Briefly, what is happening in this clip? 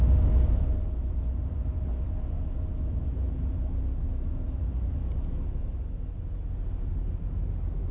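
A passenger ferry's engine runs as a steady low drone, with wind buffeting the microphone and water rushing past the hull.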